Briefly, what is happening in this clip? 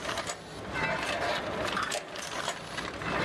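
Rotary premade-pouch packing machine running.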